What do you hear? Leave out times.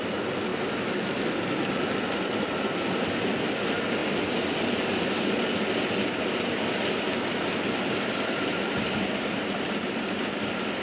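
00 gauge model goods train of vans running past on the layout's track.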